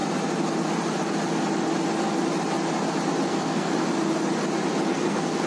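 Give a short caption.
A ship's large turbocharged marine diesel engine running hard under heavy load, heard close up in the engine room as a loud, steady drone. It is being forced to drive an overloaded vessel that has run aground.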